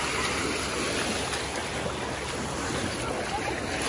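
Shallow sea water washing and lapping in small waves, with wind buffeting the microphone.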